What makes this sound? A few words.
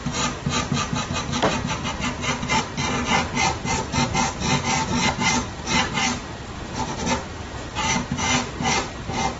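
pencil on paper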